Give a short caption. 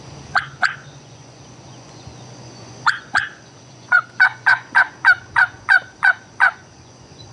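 Hen turkey yelps: three pairs of short, sharp, falling notes.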